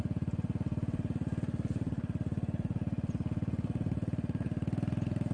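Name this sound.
motorcycle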